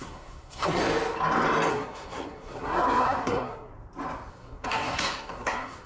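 Three rubbing or scraping strokes, each about a second long and about two seconds apart.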